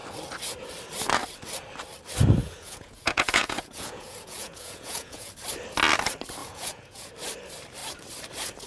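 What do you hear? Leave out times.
Hand saw cutting through a green tree stem, with quick back-and-forth strokes repeating steadily.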